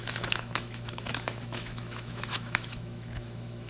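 Crinkling and rustling of paper-and-foil food pouches being handled and folded: a run of small, irregular crackles.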